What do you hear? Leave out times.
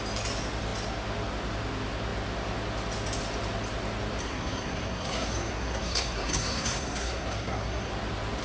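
Metal hand tools clinking: sockets and a ratchet being picked up, fitted and worked in short bursts of sharp clicks and clinks, with pauses between, over a steady low hum.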